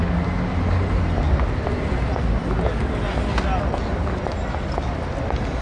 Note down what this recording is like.
heavy car traffic and trams plus footsteps, international city scapes and social ambiences